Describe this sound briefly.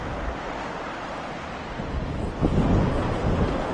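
Ocean surf washing onto a beach, with strong wind buffeting the microphone in low rumbles.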